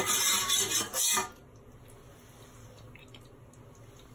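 A metal ladle clinks against the pan, then tomato sauce is spooned and poured onto a plate, for about a second and a half.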